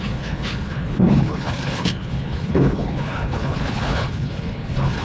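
Two sharp knocks about a second and a half apart, the first the louder, from work at the base of a stainless steel railing being fitted.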